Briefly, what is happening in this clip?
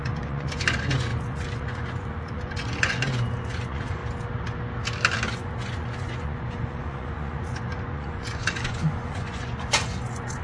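Coins fed one at a time into a soda vending machine's coin slot.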